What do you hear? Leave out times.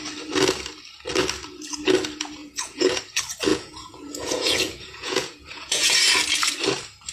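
Close-up eating sounds of ice chunks from a stainless steel pot: a metal spoon clinking and scraping against the pot.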